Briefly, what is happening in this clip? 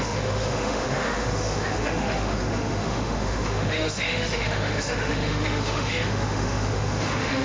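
Tour boat's engine running with a steady low drone and a constant hum, under indistinct voices on board.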